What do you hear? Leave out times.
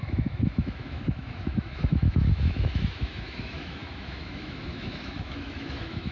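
Slot cars racing on a multi-lane track: a steady whirring and whining from their small electric motors and pickups on the rails, with faint rising and falling whines as cars pass.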